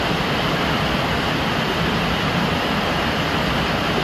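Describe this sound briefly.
Steady rain, with a stream of rainwater pouring from a downpipe and splashing onto the lid of a large water jar. The splashing and pattering go on evenly, without a break.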